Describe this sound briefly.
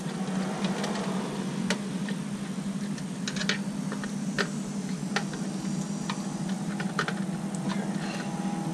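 Scattered light clicks and taps of a screwdriver working at the screw terminals inside a Hayward AquaRite chlorinator's control box, over a steady low hum.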